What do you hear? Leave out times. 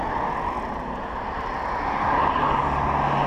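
Road traffic: motor vehicles passing, their engine noise swelling and fading in several waves, with a few short voice-like calls in between.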